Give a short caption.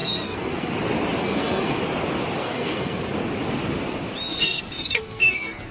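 Steady rush of wind and water from a sailing yacht moving under sail at sea.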